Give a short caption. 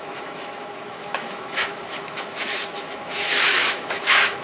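Socked feet scuffing and scraping across a gritty, sandy concrete floor in irregular strokes.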